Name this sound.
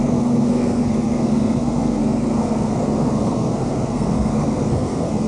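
drone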